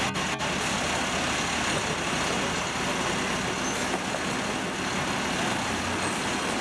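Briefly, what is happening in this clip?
Box truck's engine running as the truck pulls forward and out from the curb, over steady city street traffic noise.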